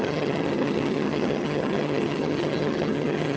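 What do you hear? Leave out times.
Mixed freight train's cars rolling past close by: a loud, steady rumble of steel wheels on the rails.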